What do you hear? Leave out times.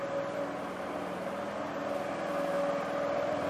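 Small petrol engine on an artificial-grass brush machine running steadily at a constant speed while the machine brushes infill into the turf.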